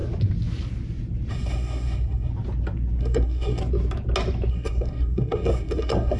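Light clicks and scraping of a small module being handled and fitted onto a metal DIN rail inside an enclosure, with sharper clicks about four seconds in and again near the end as its clip snaps onto the rail.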